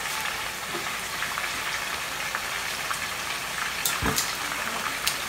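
Chicken pieces frying in oil in a skillet: a steady sizzle with light crackles. A single sharp knock comes about four seconds in.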